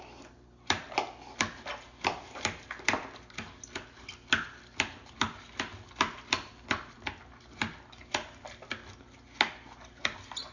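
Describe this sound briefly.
Kitchen knife dicing tomatoes on a plastic cutting board.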